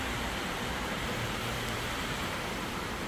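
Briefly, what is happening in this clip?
Steady outdoor city background noise: an even, unbroken rush, heaviest in the low end, with no distinct events.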